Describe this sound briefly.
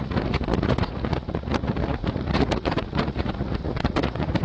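Wind buffeting the microphone of a motorcycle-mounted camera, with engine and road noise beneath, while riding at highway speed.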